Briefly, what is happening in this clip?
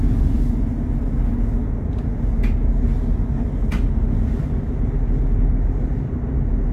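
Interior of a light-rail car standing at a stop: a steady low rumble from the car's running equipment.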